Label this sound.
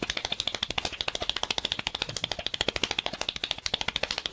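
hand clapping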